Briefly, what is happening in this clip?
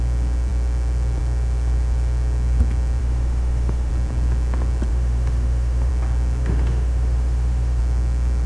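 Steady low electrical mains hum, with a few faint small knocks and rustles scattered through it.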